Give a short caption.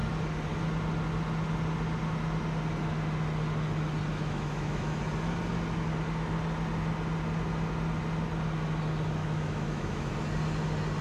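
Large diesel farm tractor engines running hard under load while pulling a tractor stuck in mud. The engine note holds steady and steps up in pitch several times.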